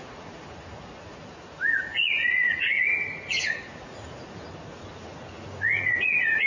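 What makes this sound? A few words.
bird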